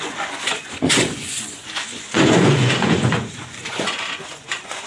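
A sharp knock about a second in, then a louder thud mixed with a man's voice, over scattered voices and handling noise.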